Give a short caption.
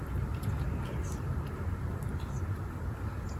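Steady low background rumble, with faint light ticks scattered through it.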